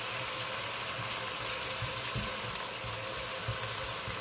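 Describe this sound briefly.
Shallot paste frying in hot oil with whole spices and curry leaves.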